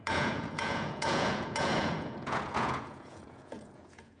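Mallet blows on the steel body of a 50-ton hydraulic bottle jack: about five hard hits in the first three seconds, each with a short metallic ring. They are knocking loose a stuck seal that has been heated with a torch. A few light knocks follow.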